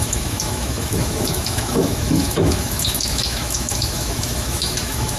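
Breaded chicken breasts shallow-frying in hot oil in a stainless steel skillet: a steady sizzle with scattered crackling pops. Two brief louder knocks come about one and a half and two and a half seconds in.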